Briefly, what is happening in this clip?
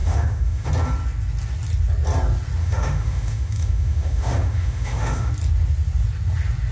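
Electroacoustic collage played over a loudspeaker, built from layered recordings of a historic laundry mangle turning with plastic bottles squeezed between its rollers.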